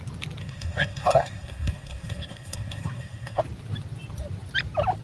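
Grey francolins giving quiet, short chirping calls: a handful of brief notes at irregular intervals, some sliding downward, over faint clicks.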